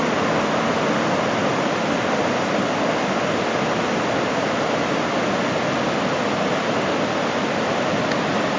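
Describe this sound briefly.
Rushing water of a waterfall and creek, a steady, unbroken wash of noise.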